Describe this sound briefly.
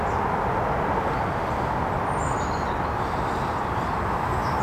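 Steady rushing of flowing river water, with faint high chirps of small birds now and then.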